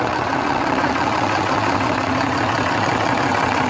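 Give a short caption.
A 2017 Ram 2500 pickup's engine idling steadily. It opens with a brief, sharp falling sound just before the idle comes in.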